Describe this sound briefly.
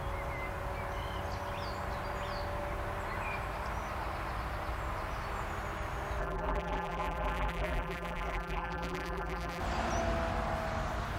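Distant electric locomotive approaching along the line.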